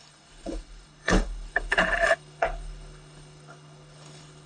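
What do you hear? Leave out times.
Steel parts of a STEN Mk2 submachine gun clicking and clinking as they are fitted together by hand: several sharp single clicks and a few short runs of light metallic rattling.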